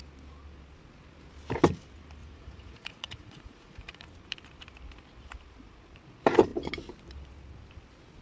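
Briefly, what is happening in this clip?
Small clicks and taps of a Honda GX160 carburetor and its small metal and plastic parts being handled and fitted together.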